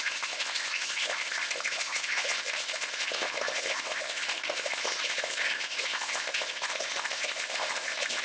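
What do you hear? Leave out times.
Running water trickling and splashing steadily into a small moat pond.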